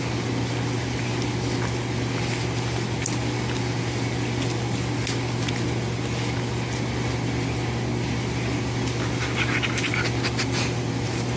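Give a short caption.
A young German Shepherd chewing raw chicken.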